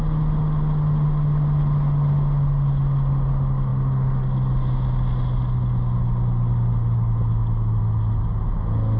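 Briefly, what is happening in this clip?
Flat-four engine of a Subaru BRZ / Scion FR-S / Toyota GT86 heard from inside the cabin while driving.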